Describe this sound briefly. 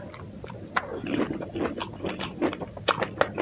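Mouth crunching and chewing a whole dahi puri.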